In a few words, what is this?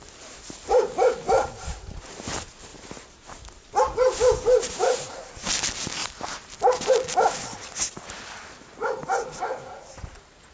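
dog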